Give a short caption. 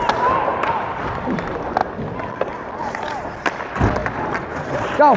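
Ice hockey play heard on a player's body mic: skates scraping the ice, with many sharp clacks and knocks of sticks, puck and boards.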